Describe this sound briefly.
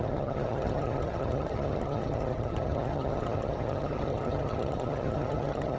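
Motorcycle cruising at highway speed heard from a camera on the bike: a steady rush of wind and road noise over the engine's drone, with a thin steady whine above it.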